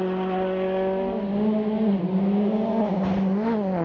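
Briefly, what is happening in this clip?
Ford Fiesta RS WRC rally car driven hard on a tarmac stage: its turbocharged four-cylinder engine revs rise and fall again and again through gear changes and lifts for bends, ending in a long climbing pull.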